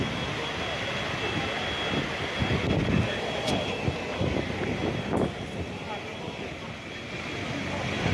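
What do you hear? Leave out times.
Steady engine and road noise from a moving vehicle, picked up by a phone microphone inside it.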